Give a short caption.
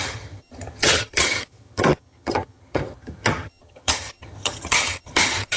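A quick run of separate clicks, knocks and crinkles: snack packets, plastic and foil tubs and cardboard sleeves being handled and set into clear plastic organiser bins, with short rustles between.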